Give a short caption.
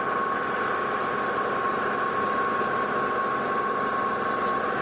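Metal lathe running steadily with a constant whine from its gearing, the spindle turning and the carriage feeding for single-point internal threading of a collet nut.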